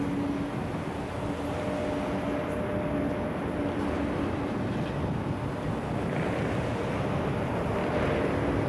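A train running by: steady rolling noise with a faint, steady electric hum, getting slightly louder near the end.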